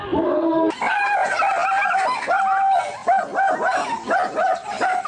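Dog barking over and over in quick barks, about three a second, after a short drawn-out call in the first second.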